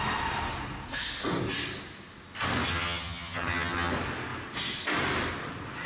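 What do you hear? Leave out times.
Automatic tricot cutting and welding machine working: irregular sharp knocks and thumps from its moving parts over a steady mechanical hum.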